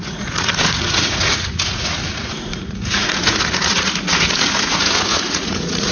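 Grass seed being spread by hand over soil, heard as two spells of dry rustling and crackle, a short one about half a second in and a longer one from about two and a half seconds in.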